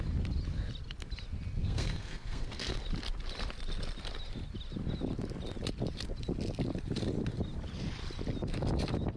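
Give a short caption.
Steady wind and water rumble on an outdoor camera microphone, with frequent short knocks and clicks from hands handling a fish and gear on a plastic kayak deck.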